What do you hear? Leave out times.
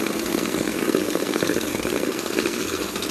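Electric hand mixer running steadily, its beaters churning through cooked chicken breast to shred it.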